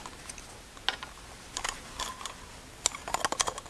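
Scattered light clicks and taps of small plastic tail-light bulb parts being handled.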